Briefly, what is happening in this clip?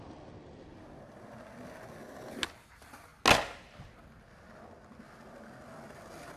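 Skateboard wheels rolling on stone paving, broken by about eight sharp clacks and slams of the board popping and hitting the ground on attempts at a hardflip down a stair set.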